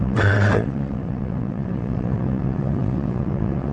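A brief scrape, about half a second long, from the metal bottomless portafilter with its dose of ground coffee being handled on the scale, over a steady low hum.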